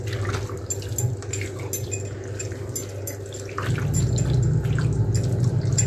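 Wet squelching and squishing of a hand kneading raw chicken pieces into a curd and spice marinade in a steel bowl, with small clicks against the bowl. A low rumble comes in about halfway and stays to the end.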